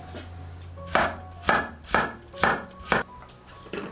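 Cleaver chopping peeled water chestnuts: six sharp chops, about two a second, starting about a second in.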